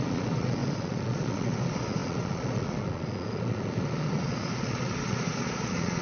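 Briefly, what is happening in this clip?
Black Cat Iron Maiden firework fountain spraying sparks with a steady rushing hiss.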